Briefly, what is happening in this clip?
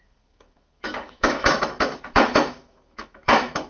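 Bandsaw rip fence being fitted onto its rail bracket on the saw table.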